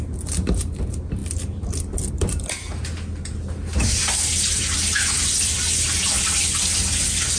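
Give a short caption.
Hands kneading soft, sticky bread dough in a glass bowl: a quick run of small wet squishes and slaps, with a couple of sharper knocks.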